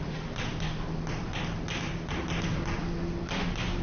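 Chalk tapping and scratching on a chalkboard as words are written by hand: a string of short, irregular taps, about three a second.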